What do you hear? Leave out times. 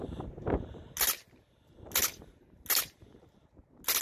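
Ingram MAC-10 machine gun with a Lage .45 upper firing full-auto.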